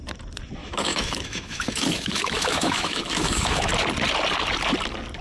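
A trout thrashing and splashing in the water at the side of a kayak while held on a line, busiest from about a half to four and a half seconds in.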